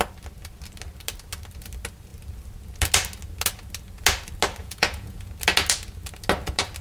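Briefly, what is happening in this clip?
Wood fire in a fireplace crackling: irregular sharp pops and snaps, several close together at times, over a low steady rumble.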